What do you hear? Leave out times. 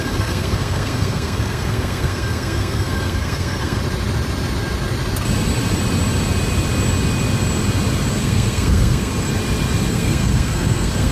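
Seaplane's propeller engine running steadily, with a high whine over the low drone.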